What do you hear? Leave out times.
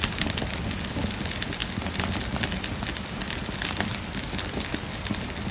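Steady rain falling, mixed with a wood fire crackling and popping in a fireplace.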